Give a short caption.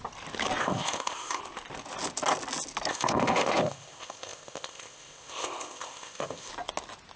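Loose metal hand tools and chain clattering and jangling in a utility vehicle's tray as they are rummaged through.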